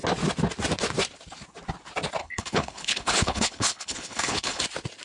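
Hands picking at and peeling packing tape on a cardboard box, then handling the box: irregular scratches, taps and rustles of cardboard and tape.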